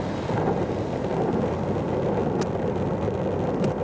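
Skateboard wheels rolling over asphalt, a steady rumble, with two sharp clicks, one a little past the middle and one near the end.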